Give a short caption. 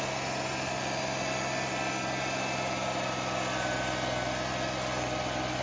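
John Deere 755 compact tractor's three-cylinder diesel engine running steadily at working speed while mowing with its deck engaged.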